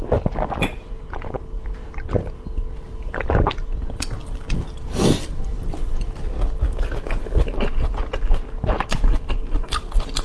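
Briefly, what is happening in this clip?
Close-miked chewing and biting of guozi bing, rolled flatbreads with a shredded filling: a run of irregular crunchy clicks, a few of them sharper and louder, over a faint steady hum.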